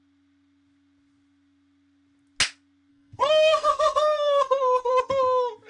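A faint steady hum, then a single sharp snap about two and a half seconds in, followed by a man's loud, high-pitched, drawn-out vocal cry that wavers and breaks a few times.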